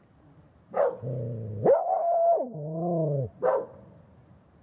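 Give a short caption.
Carolina Dogs growling and barking in three short, wavering bouts.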